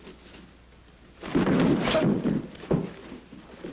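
Karate knife-defence demonstration on a gym floor: a loud burst of scuffling and impact lasting about a second starts about one and a half seconds in, followed by a single sharp smack about a second later.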